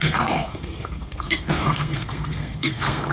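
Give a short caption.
A wooden spatula stirring beef in a thick cornstarch-thickened sauce in a wok.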